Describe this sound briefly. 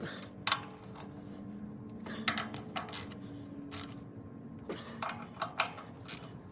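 Socket ratchet wrench clicking in short bursts as the bolts of a tractor's brake housing cover are tightened, with pauses between strokes. A faint steady hum sits underneath.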